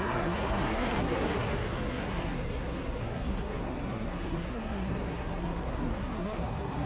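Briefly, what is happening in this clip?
Distant ocean waves breaking on a beach.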